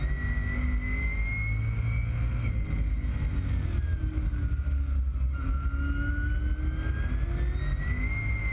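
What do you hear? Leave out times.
Street stock race car engine heard from inside the cockpit at race pace.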